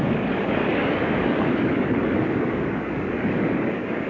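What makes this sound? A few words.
applause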